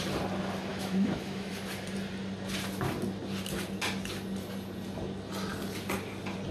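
Light clicks and taps of a metal spoon against the shell of a boiled balut duck egg as it scoops into the egg, a few scattered ticks over several seconds, over a steady low hum.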